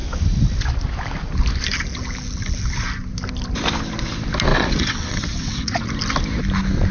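Kayak on open water with a low, gusty wind rumble on the microphone and water against the hull. A faint steady hum sets in halfway through, and there are a couple of sharp clicks.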